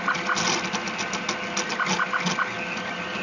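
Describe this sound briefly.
Delta 3D printer running a print: a steady whine from its stepper motors and cooling fan.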